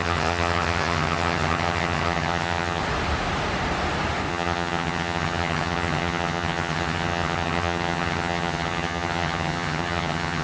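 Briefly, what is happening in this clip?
Water pouring down the granite walls of the 9/11 Memorial reflecting pool and spilling into its central void: a steady, loud rush of falling water.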